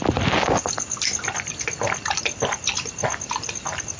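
Water poured from a spouted metal lota (ankura) straight into a person's open mouth as he drinks it down, with a cluster of sharper wet clicks and gulps in the first second, then smaller ones.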